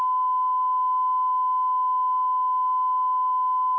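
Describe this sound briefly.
Videotape line-up test tone: one loud, steady pitch held without a break, the reference tone that goes with colour bars at the head of a tape.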